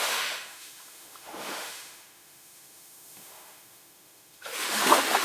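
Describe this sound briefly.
Small ocean waves breaking and washing up the beach.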